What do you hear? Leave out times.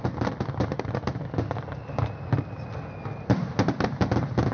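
Aerial fireworks bursting in a rapid barrage.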